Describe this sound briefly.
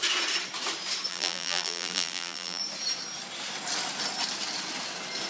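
Demolition excavator with a grapple tearing out a steel electrical panel and its conduit: sheet metal crunching, scraping and clanking, with brief high squeals of bending metal, over the steady running of the Volvo excavator.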